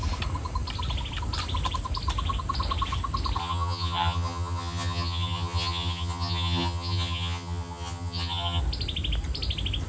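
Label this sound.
bird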